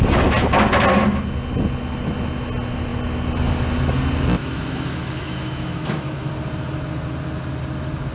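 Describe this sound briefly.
Vehicle engine running steadily.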